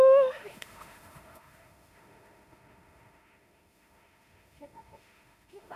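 A person's drawn-out, rising call ends about half a second in. Then there is a quiet open-air stretch with a few faint, scattered short sounds near the end.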